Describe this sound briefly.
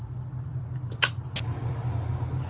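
Shower running.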